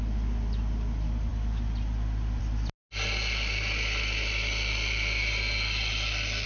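An engine idles steadily with a low drone. After a cut about two and a half seconds in, an angle grinder runs against the steel frame, adding a steady high grinding whine over the engine.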